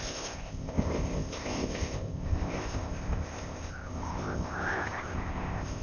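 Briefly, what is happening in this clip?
Wind rushing and buffeting on the microphone of a camera carried by a skier at speed.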